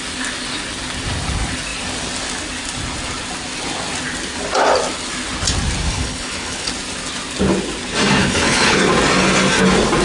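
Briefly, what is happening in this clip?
Steak sizzling as it sears on a braai grate under strong top heat from glowing coals.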